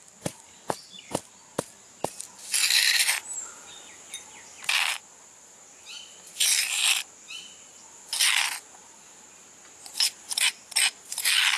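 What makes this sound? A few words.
mortar and pestle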